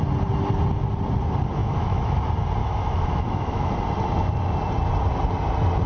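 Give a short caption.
Yamaha motorcycle engine running at a steady cruising speed, heard from the bike itself, under heavy wind noise. The engine note drifts slightly up and down with no sharp revving.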